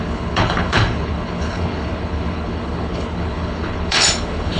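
Metal cookware clinking at the stove: two quick knocks about half a second in, then a louder clatter a little after four seconds.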